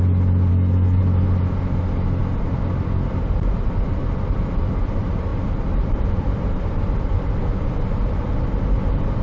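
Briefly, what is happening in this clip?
1965 Chevrolet Corvair's air-cooled flat-six pulling away.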